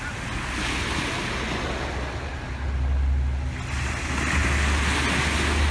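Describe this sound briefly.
Water rushing and wind buffeting the microphone aboard a moving motorboat, over a low engine rumble.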